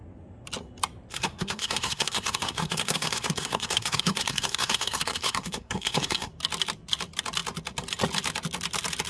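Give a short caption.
1949 Adler Favorit 2 thrust-action manual typewriter being typed on steadily.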